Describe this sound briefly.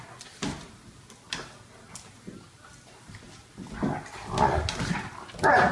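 A Golden Retriever puppy and a German Shepherd/Tamaskan mix play-fighting, giving short bursts of dog vocal noises.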